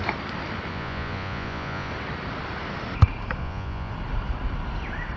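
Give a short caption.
Steady natural outdoor background, a soft even hiss.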